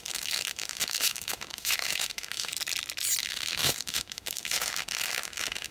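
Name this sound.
foil wrapper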